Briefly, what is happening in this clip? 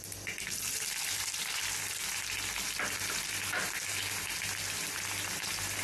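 Tempering in hot oil in an aluminium kadai: mustard seeds crackle with scattered pops.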